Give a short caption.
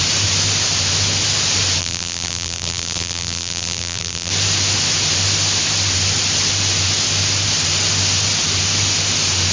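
Steady hiss of recording noise, strongest in the high range, with a low steady hum underneath; it does not change at all, and there is no speech.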